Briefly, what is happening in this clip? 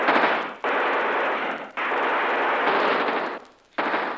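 Machine-gun fire in long bursts of rapid shots, about eight bursts separated by brief gaps.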